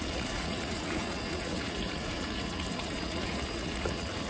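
Thick mole sauce with chicken simmering in a frying pan on a gas burner: a steady bubbling hiss.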